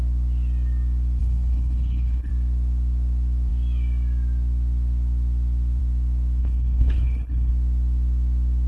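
Several faint short animal calls, each falling in pitch, heard about six times over a steady low hum, with a single click about six and a half seconds in.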